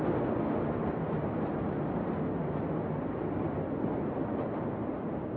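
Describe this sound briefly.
The Beirut port ammonium nitrate explosion: a steady low noise from the burning port.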